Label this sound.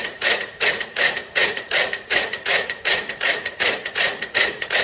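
metronome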